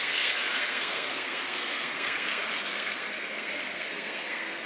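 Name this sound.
steam locomotive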